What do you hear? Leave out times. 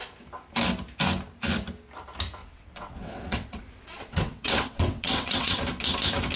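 Princess 300 portable manual typewriter. A few scattered clicks come as the paper is fed in.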